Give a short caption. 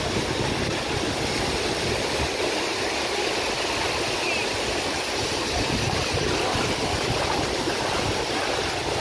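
Surf washing steadily onto a sandy beach, with wind rushing over the microphone.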